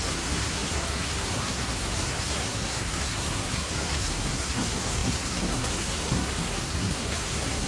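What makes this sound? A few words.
rain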